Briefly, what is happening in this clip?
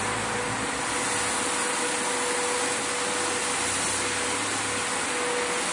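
Maxis twin-motor manual carpet washing machine running steadily, its two rotating brush heads scrubbing a soapy rug. It makes a continuous motor hum with a steady whine.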